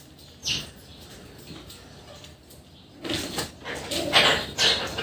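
Short, harsh bird calls: one about half a second in, then a quick run of them about three and a half to four and a half seconds in.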